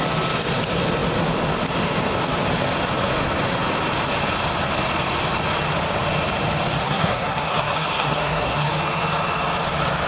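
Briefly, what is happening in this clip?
Airbus A320 jet engines running at taxi power.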